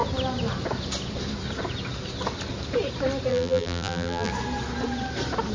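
Domestic hens clucking, a run of short calls about halfway through, over steady outdoor background noise.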